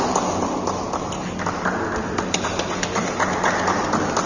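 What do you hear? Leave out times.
Applause from a small crowd tapering off into scattered hand claps.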